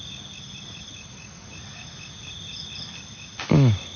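Night insects, crickets, chirping steadily: a high continuous trill with an evenly pulsed chirp around it. About three and a half seconds in, a short voiced sound from a person, falling in pitch, rises over them, followed by a sharp click.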